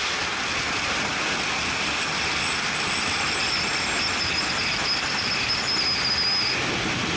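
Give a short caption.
Motorcycle engine running under steady loud wind rush on the microphone while riding.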